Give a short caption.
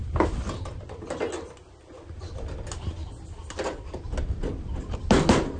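Aluminum angle framing and clamps being handled and set in place: scattered knocks and scrapes of metal.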